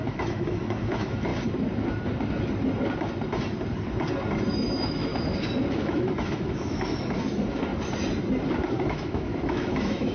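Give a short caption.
Passenger train coaches rolling past close by, their wheels clicking rapidly over the rail joints, with a few brief high wheel squeals.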